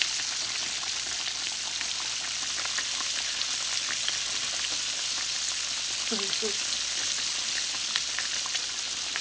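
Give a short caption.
Flour-coated chicken pieces deep-frying in hot oil in a cast iron skillet.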